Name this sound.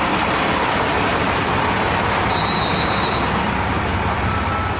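train engine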